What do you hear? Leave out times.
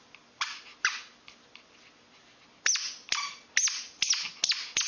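Small Pomeranian dog's high-pitched yapping, in quick runs of several yaps with pauses between.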